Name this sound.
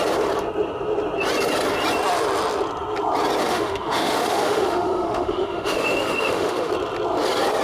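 RC tank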